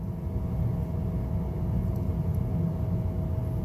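A low, steady background rumble with a faint steady hum above it.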